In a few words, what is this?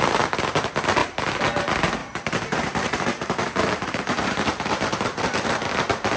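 firecrackers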